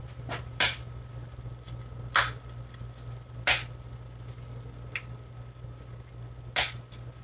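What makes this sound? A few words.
pocketknife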